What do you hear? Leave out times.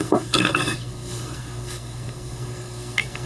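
Fossil-bearing rocks knocking and clinking together as they are handled.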